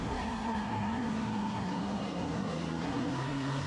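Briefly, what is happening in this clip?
A classic saloon race car's engine at full throttle. Its pitch climbs steadily through each gear and drops sharply at every upshift, several times over.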